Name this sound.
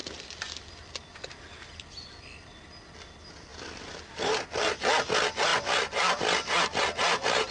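hand saw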